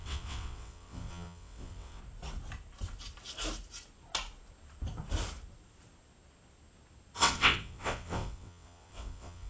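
Pool balls clicking on a pool table: sharp clacks of cue tip on cue ball and ball against ball, with balls rolling and knocking for a few seconds. A new shot about seven seconds in gives the loudest pair of sharp cracks, followed by smaller clicks.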